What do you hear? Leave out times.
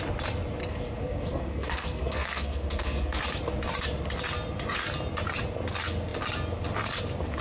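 Gravel pebbles clinking and scraping as they are raked aside with a gloved hand and a cleaver blade while weeding.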